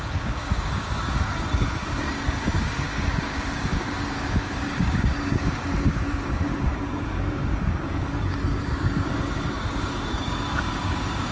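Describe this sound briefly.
Wind rumbling irregularly on the microphone over a steady low hum of vehicle noise.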